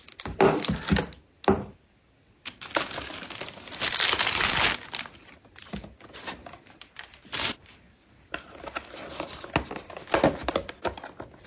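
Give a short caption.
Unboxing sounds: cardboard and plastic packaging being handled, crinkled and torn open in irregular rustling bursts, with sharp taps and knocks as the box and a clear plastic tray are moved on the table.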